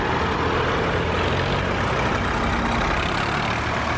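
Engines of vintage tractors driving past close by, a steady low-pitched engine throb.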